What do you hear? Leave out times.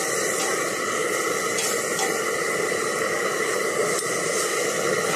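Broccoli, onion and mushrooms sizzling on a hot cast-iron fire pan: a steady, even hiss.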